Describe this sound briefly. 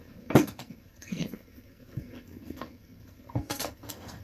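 Latches of a hard plastic rifle case clicking open one after another.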